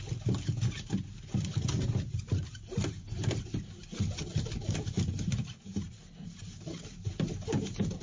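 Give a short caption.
Wind buffeting the microphone on an open boat at sea.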